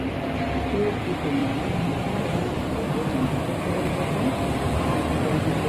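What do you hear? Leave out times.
Tour bus driving on a wet road, heard from inside the bus: a steady engine and road rumble with no changes.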